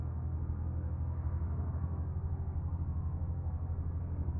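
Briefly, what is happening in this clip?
Volvo truck's diesel engine and road noise heard from inside the cab while driving on a highway: a steady low drone.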